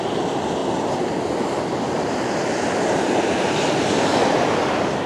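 Steady wash of surf breaking on the beach, easing off near the end.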